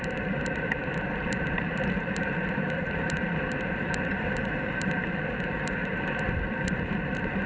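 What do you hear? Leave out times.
Steady road and traffic noise from riding along a highway shoulder, with a constant rumble, a few steady tones and many small ticks throughout.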